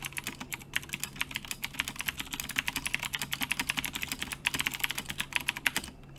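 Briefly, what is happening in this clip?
Fast, continuous typing on an iKBC CD87 tenkeyless mechanical keyboard with Cherry MX Blue switches: a dense run of sharp key clicks.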